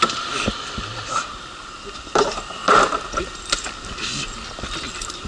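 Wheelchair rolling over a platform ramp: its frame and wheels rattle and clack, with sharper knocks every second or so, the loudest about two and a half seconds in, over a faint steady whine.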